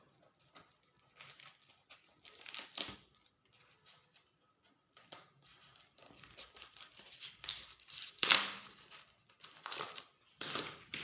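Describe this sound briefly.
Clear plastic shrink-wrap being torn and peeled off a boxed book set by hand, in irregular bursts of crinkling and tearing with short pauses between.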